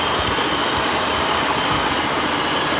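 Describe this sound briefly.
Steady outdoor rushing noise with no clear events, of the kind made by distant road traffic or wind over a phone microphone.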